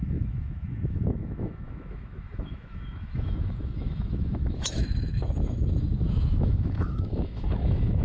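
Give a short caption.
Wind buffeting the microphone.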